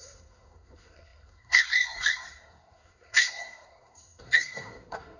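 A small puppy yapping in short, high-pitched yips: a quick cluster of two or three about one and a half seconds in, then single yips roughly a second apart.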